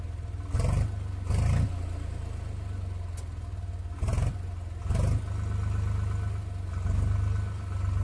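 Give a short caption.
Tractor engine running steadily.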